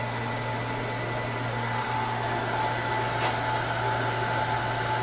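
Steady electrical hum and fan-like whir with a faint constant whine from the powered-up CNC control and servo equipment.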